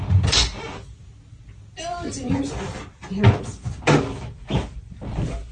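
Rummaging through storage: several sharp knocks and clatters as objects are moved and handled while a tin is searched for, with a quiet gap in between.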